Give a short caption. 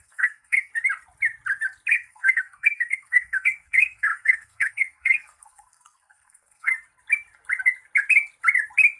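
Yellow-vented bulbul singing in long, fast runs of chattering notes.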